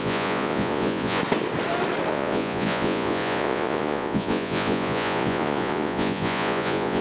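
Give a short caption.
Fireworks display: a steady hiss from spark fountains.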